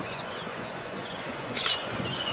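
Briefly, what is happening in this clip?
Outdoor ambience with a steady hiss and wild birds calling: scattered whistled notes.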